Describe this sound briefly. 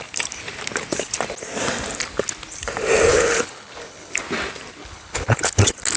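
Close-up eating sounds: a man biting and chewing a chicken leg and mouthfuls of rice eaten by hand, a steady run of irregular sharp crunches, clicks and smacks.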